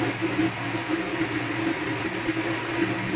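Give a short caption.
Steady mechanical hum from a running machine.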